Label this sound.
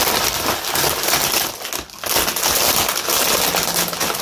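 plastic bag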